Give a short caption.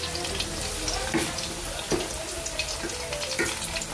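Batter-coated slices of nian gao (Chinese New Year cake) deep-frying in hot oil in a wok: steady sizzling and crackling.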